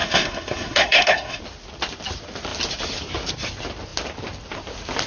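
Metal utensil clinking and scraping against a small metal bush pot while diced steak is stirred: a quick run of clinks about half a second in, and two more near the end.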